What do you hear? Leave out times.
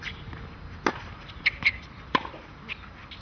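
Tennis balls struck with rackets in a groundstroke rally.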